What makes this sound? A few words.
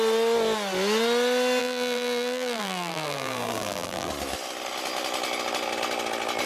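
chainsaw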